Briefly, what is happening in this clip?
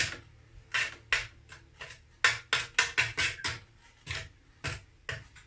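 A metal spoon scraping and tapping on a baking tray while flour is spooned and spread over it.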